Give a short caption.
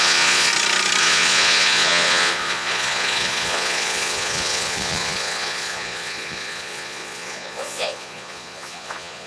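A motor vehicle passing on the road.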